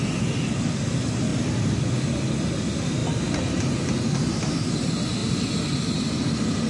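Potato finger chips deep-frying in hot oil: a steady high sizzle over a continuous low rumbling noise.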